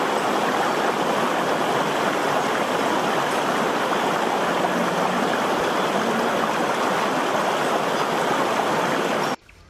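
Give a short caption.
Shallow mountain stream rushing steadily over rocks, with faint low lowing of cattle now and then.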